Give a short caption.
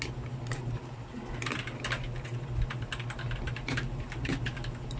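Small irregular clicks and taps of a hand tool and fingers against the opened plastic-and-metal frame of a Vivo Y91 smartphone as it is worked on.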